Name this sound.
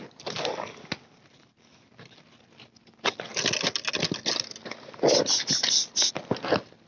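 handling noise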